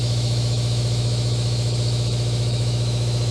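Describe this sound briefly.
TIG welding a steel fuel-line fitting: a steady electrical hum with a high hiss from the arc.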